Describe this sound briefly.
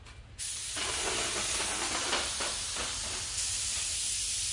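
Gravity-feed paint spray guns hissing as compressed air atomises the paint.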